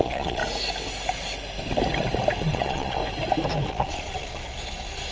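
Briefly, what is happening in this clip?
Scuba regulator exhalation bubbles gurgling, heard underwater through the camera housing.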